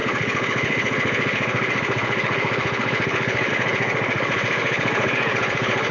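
Small gas engine of a portable wakeboard winch running steadily, its firing pulses coming at an even rate.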